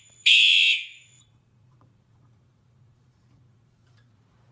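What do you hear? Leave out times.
Fire alarm horn sounding the temporal-3 evacuation pattern after a manual pull station is pulled.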